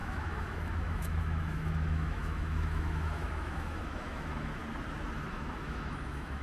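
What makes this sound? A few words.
siren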